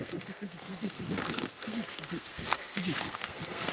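Low, murmured voices talking quietly, with the swish of footsteps through tall grass.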